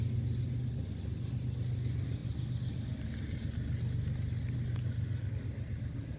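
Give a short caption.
Diesel locomotive engines of a BNSF freight train running.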